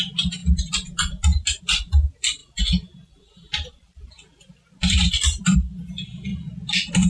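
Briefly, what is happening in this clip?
Computer keyboard typing.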